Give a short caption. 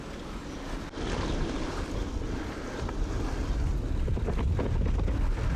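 Wind buffeting the microphone.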